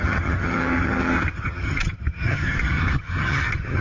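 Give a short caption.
Motocross bike engine heard from on board, its revs rising and falling repeatedly through the gear changes and corners, with heavy wind noise on the microphone.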